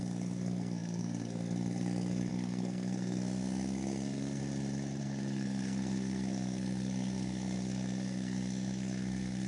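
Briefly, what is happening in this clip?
Yanmar C30R crawler carrier's diesel engine running steadily as the loaded machine travels.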